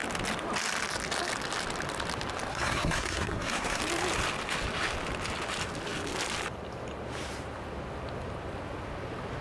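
Wind buffeting the microphone in uneven gusts. It cuts off abruptly about six and a half seconds in, leaving a quieter, steady low hum.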